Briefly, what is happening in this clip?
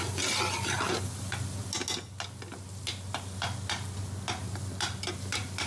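Metal spoon stirring and scraping a thick onion and spice masala frying in a large metal pot, with sizzling.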